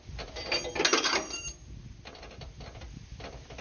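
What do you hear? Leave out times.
Hand ratchet wrench clicking in short runs as bolts are worked loose from a truck's sleeper suspension brackets, with a few louder metal clanks.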